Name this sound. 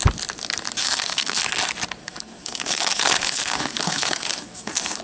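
card pack wrapper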